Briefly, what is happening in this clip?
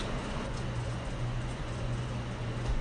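Close-up eating sounds of ramen noodles being slurped and chewed, with a few short sharp clicks.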